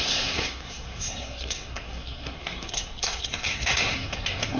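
Scattered light clicks and scrapes of foam-filled aluminium roller-shutter slats and a metal end piece being handled and fitted together by hand.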